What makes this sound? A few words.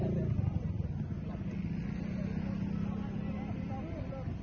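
motorcycle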